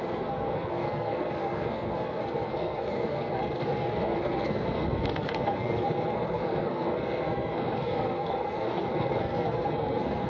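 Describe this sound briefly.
Steady rolling road noise from a bicycle, with wind buffeting the bike-mounted camera's microphone.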